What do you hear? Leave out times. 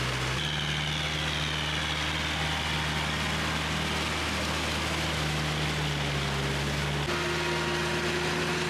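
Kubota tractor's diesel engine running steadily under load as it drives a rear rotary tiller through a flooded paddy field. The engine's pitch steps up or down abruptly a few times.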